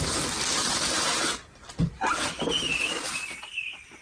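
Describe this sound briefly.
Packaging rustling as a hand digs through a cardboard box.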